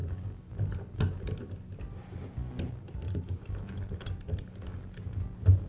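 Scattered light metal clicks and knocks from a Karcher pressure washer pump being handled: the pump head pressed down onto the oil reservoir housing against its piston springs, parts shifting and tapping together.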